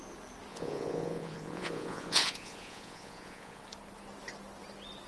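A stray cat's drawn-out, wavering low yowl lasting about a second and a half, ending in a short sharp noisy burst that is the loudest moment.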